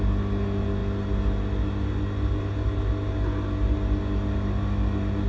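Electric sewing machine running steadily as it stitches loop pieces onto a neckline, its motor giving a constant hum.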